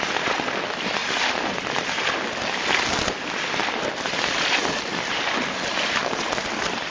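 Muddy floodwater rushing across a road, a steady dense water noise with a fine crackle.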